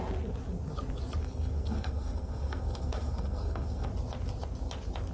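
Knife scoring besan barfi in a steel plate: irregular small clicks and crunches as the blade presses through the set fudge and touches the steel, over a low steady rumble.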